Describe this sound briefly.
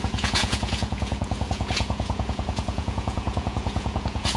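A small engine running steadily with a rapid, even putter, with a few short crunches of dry leaves underfoot.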